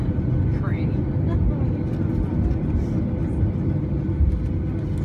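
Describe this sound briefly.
Cabin noise of a Boeing 737-900 taxiing: a steady rumble from its CFM56 turbofan engines at low taxi power.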